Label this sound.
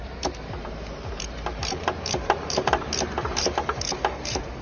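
ratchet wrench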